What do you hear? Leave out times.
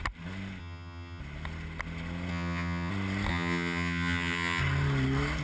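Jeep Wrangler engine under hard acceleration toward a jump ramp.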